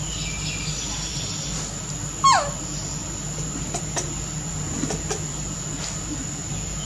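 A single short, high animal squeak about two seconds in, sliding steeply down in pitch. It sits over a steady low hum, with faint high chirps before it and near the end.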